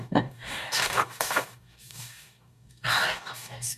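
A woman laughing softly and breathily in short bursts, with breathing between them.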